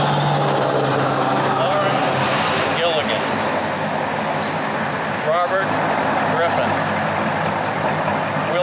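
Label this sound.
vehicle engine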